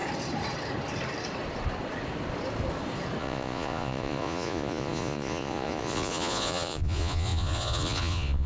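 Gerstlauer Euro-Fighter roller coaster car climbing its vertical lift: a steady mechanical running noise, joined about six and a half seconds in by a heavier, uneven low rumble.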